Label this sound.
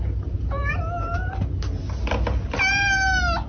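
cat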